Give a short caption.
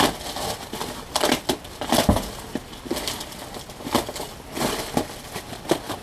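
Bubble wrap and plastic sheeting crinkling and crackling in irregular bursts as they are pulled about inside a cardboard box.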